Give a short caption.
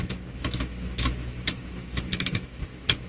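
Computer keyboard typing.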